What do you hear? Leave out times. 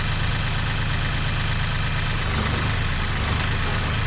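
Compact tractor engine idling steadily.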